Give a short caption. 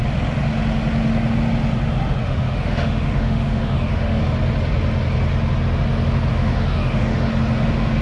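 Kubota M7-153 tractor's 6.1-litre four-cylinder diesel engine running steadily at an even pitch.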